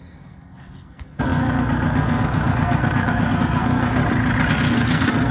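Old Evinrude (OMC) outboard motor running steadily, coming in abruptly about one and a half seconds in after a faint low hum.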